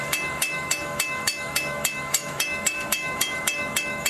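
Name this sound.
crossing bell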